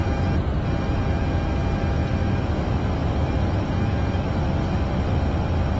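Steady in-flight cockpit noise of a Citation CJ1 jet on approach: a low, even rumble of airflow and engines with faint steady whining tones above it.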